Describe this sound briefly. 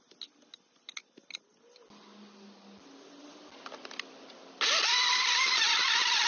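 A few light clicks and knocks.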